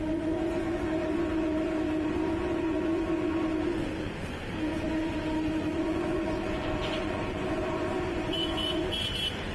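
A DEMU train's horn sounding two long blasts of about four seconds each, over the steady rumble of the moving train. A brief sharp noise comes near the end.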